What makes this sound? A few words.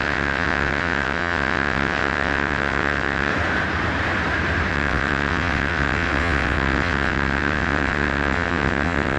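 freight train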